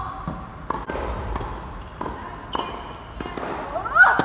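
Tennis ball bounced on a hard court several times, about once every half-second or so, before a serve; about four seconds in a short rising squeal is followed by the crack of the racket striking the serve.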